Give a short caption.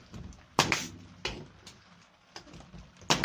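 Bostitch staple gun firing staples through plywood into timber battens.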